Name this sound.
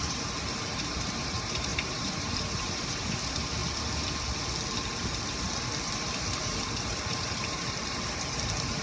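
water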